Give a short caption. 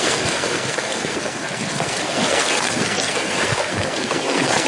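Shallow river riffle rushing steadily.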